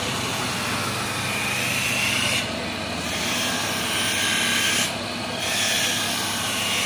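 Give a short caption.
Optician's hand lens edger running, an eyeglass lens pressed against its grinding wheel in short passes.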